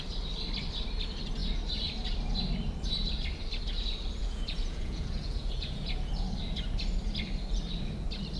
Beside the woods, traffic Sound, Bird sound, Various bird tweets
Yunlin County, Sihu Township, 雲129-1鄉道, 8 May